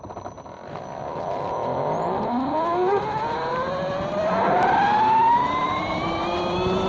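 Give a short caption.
Homemade 15 kW electric bike's motor, run by a Hobbywing Platinum 200A speed controller, whining under hard acceleration.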